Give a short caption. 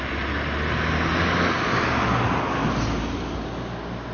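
A motor vehicle passing by.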